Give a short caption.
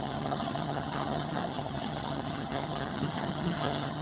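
A boat's engine running steadily with an even drone, with a few short knocks over it.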